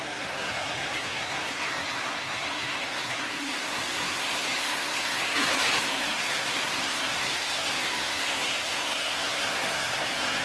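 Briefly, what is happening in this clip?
OO gauge model train running on the layout: a steady mechanical rumble and hiss.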